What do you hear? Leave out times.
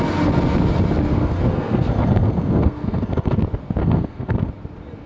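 Steady mechanical hum of a cable car.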